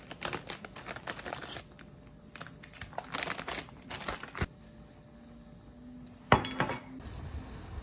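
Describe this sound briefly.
Handling noises: rustling and crinkling mixed with clinks and knocks of things being moved about.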